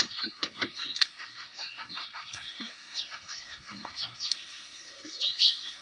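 Pitha batter frying on an iron flower mould held in hot oil in an iron wok: steady sizzling with many quick crackles and pops.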